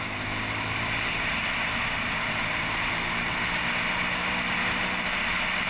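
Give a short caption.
BaltMotors BM Motard 200 motorcycle's single-cylinder engine under way, its pitch rising and falling as it pulls through the gears.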